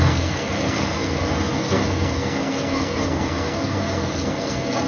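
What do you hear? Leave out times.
Sustained ambient drone of several steady held tones.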